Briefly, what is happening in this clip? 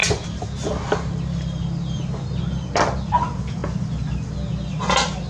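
Chickens clucking repeatedly in short separate calls, over a steady low hum.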